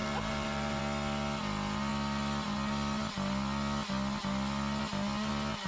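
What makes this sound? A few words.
chainsaw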